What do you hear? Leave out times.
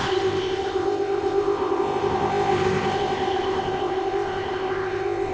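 City street traffic: cars and motor scooters running past.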